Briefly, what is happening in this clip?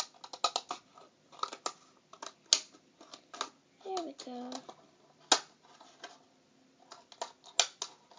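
Scissors cutting into a thin plastic cup: a long run of sharp, irregular snips.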